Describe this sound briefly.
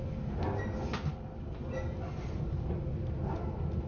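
Ex-London Underground tube carriage running along the track, heard from inside the car: a steady rumble from the wheels, a steady hum, and many scattered sharp clicks and rattles.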